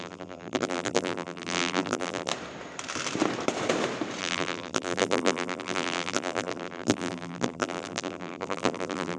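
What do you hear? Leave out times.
Fireworks going off all around: many sharp bangs scattered throughout over continuous crackling, with no real pause.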